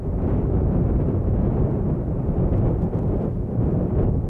Bahia Inutil, Magallanes y la Antártica Chilena, Chile - storm log - erratic boulder train useless bay
erratic boulder field at useless bay, wind 48 km/h, ZOOM F1, XYH-6 cap under hood
Inútil Bay (Spanish: Bahía Inútil) or Useless Bay - The bay was thus named in 1827 by Captain Phillip Parker King, because it afforded "neither anchorage nor shelter, nor any other advantage for the navigator"
Erratic boulder trains (EBTs) are glacial geomorphological results and reveal former ice flow trajectories.